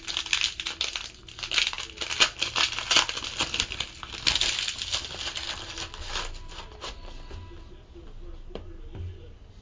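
Gold foil pack wrapper being crinkled and torn open by hand, a dense run of crackling with louder bursts, easing off about six and a half seconds in.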